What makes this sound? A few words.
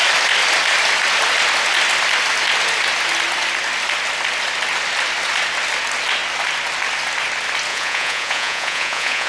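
applause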